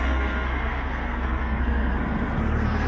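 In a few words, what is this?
car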